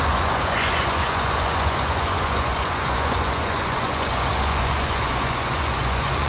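Heavy equipment's diesel engine idling with a steady low hum.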